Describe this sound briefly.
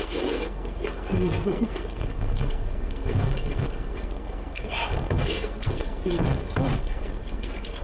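Close-miked eating sounds: wet chewing and mouth clicks of fish stew and ripe plantain, with a plastic spoon knocking and scraping in a glass bowl. Short clicks and knocks come throughout, with a few louder wet bursts.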